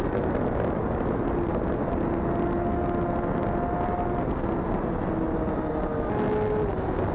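Sport motorcycle at a steady cruise: loud wind rush over the microphone, with the engine's even note faintly underneath and its pitch shifting slightly now and then.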